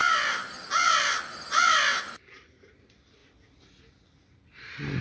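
Crow cawing three times, harsh calls about a second apart.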